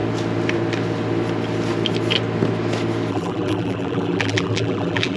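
A steady machine hum with scattered light clicks and taps of small metal parts being handled, more of them about halfway through and again near the end.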